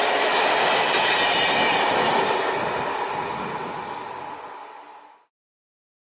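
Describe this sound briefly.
Intercity passenger coaches rolling past on the rails, a steady rush of wheel and rail noise with a clickety-clack of wheels over rail joints.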